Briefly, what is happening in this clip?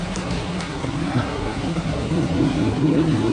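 A steady low mechanical hum holding two low tones, with a few faint clicks.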